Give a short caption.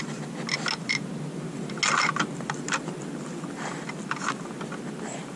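Hard plastic clicking and clattering in irregular clusters as a dog pushes the sliding rods of a bone-shaped interactive treat puzzle with its nose to uncover the treat pots.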